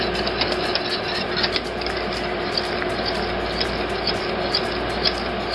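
Wire whisk stirring thick custard in a stainless steel saucepan: a continuous run of light, rapid clicks and scraping as the wires hit the pan. A steady hum sits underneath.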